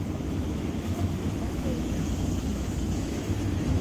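Steady low rumble of an underground car park's background noise, with no distinct events.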